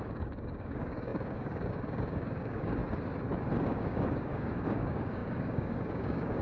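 A Yamaha Raptor 700R sport quad's single-cylinder engine running steadily on a dirt trail, largely buried under wind buffeting the helmet-mounted microphone.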